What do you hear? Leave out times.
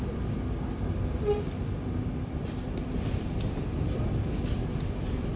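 Inside a Volvo B5LH hybrid double-decker bus standing still: a steady low rumble and hum, with irregular clicks and rattles from the bus's fittings.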